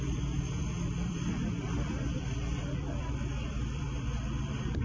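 Heavy armoured vehicle's engine running with a steady low drone.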